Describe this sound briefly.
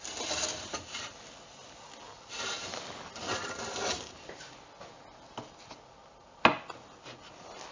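Metal scraping and rasping as the wood-fired oven's metal door is taken off and a wire grill rack is dragged out over the oven floor, in several separate scrapes.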